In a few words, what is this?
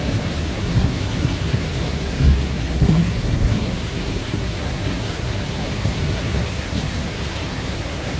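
thunderstorm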